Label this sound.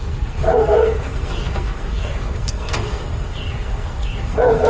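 animal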